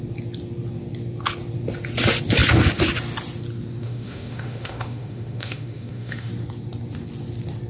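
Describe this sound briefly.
A puppy gnawing a hard bully stick: scattered crunching clicks of teeth on the chew.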